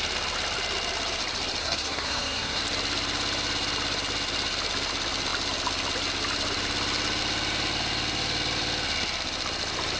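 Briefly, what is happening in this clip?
Small DC electric motor running steadily, driving a miniature water pump by belt, a continuous hum with water pouring from the pump's spout into a small tank.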